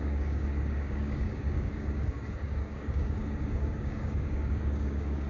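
Steady low rumble of background noise with a faint steady hum above it and no distinct events.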